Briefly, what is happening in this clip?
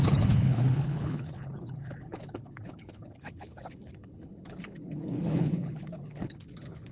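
Passing road traffic.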